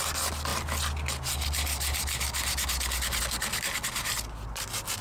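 Coarse 80-grit sandpaper rubbed by hand in quick back-and-forth strokes over a painted alloy wheel, scratching the old paint off down to bare metal. The strokes break off briefly near the end.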